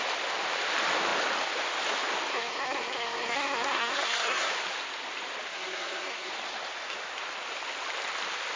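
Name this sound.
waves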